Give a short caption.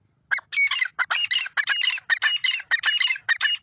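Grey francolin calling.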